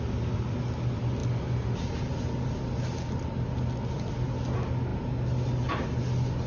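Steady low hum of a convenience store's refrigerated display cases, with faint ticks and one light click of plastic packaging being handled about five and a half seconds in.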